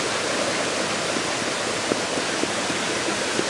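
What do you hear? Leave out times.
Steady rushing of a nearby waterfall. Scattered sharp knocks cut through it.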